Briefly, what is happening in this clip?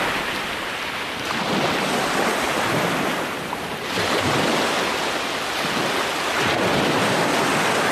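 Ocean surf: waves washing in and drawing back in slow, repeating swells.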